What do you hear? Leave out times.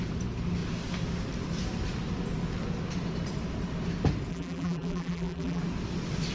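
Steady low mechanical drone filling an underground car park.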